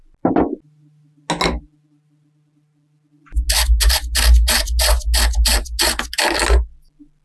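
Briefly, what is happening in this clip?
Metal knocks and bursts of rattling clatter as rusted metal parts are handled at a vise.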